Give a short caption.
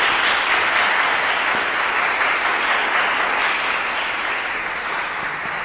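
Audience applauding as the performers come onto the stage.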